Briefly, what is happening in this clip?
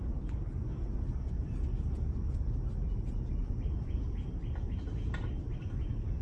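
Outdoor background: a steady low rumble with faint, scattered bird chirps and a few soft clicks.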